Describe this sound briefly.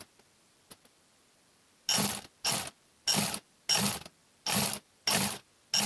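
Steel scissors snipping through thick trouser fabric.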